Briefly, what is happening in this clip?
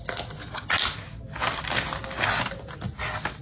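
Small plastic diamond-painting drill bottles and resealable plastic baggies being handled.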